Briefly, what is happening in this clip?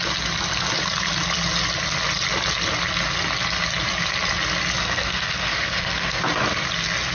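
Food deep-frying in a small stainless-steel pot of hot oil: a steady crackling sizzle as it is stirred with a wooden spatula.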